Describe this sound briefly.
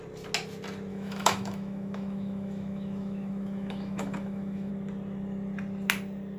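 A few sharp clicks from a TV's plug being pushed into a power strip and its switch flipped on.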